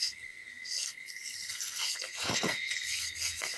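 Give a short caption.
Phone being handled and shifted against cloth: scattered knocks and short rustles.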